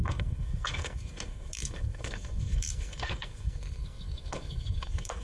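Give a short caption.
Ratchet wrench clicking in quick runs as spark plugs are loosened and unscrewed from a three-cylinder engine's cylinder head.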